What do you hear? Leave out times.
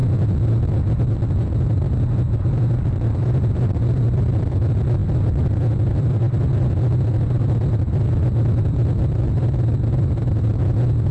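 Loud, steady low rumble of wind buffeting an outdoor camera microphone in rainy, stormy weather.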